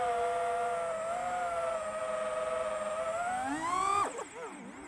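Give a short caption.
Electric motors and propellers of the Skyeliner HD FPV drone whining, picked up by its onboard camera.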